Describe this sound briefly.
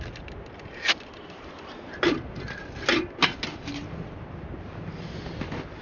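Handling noises from rigging an ice-fishing trap: irregular clicks, crackles and short scrapes.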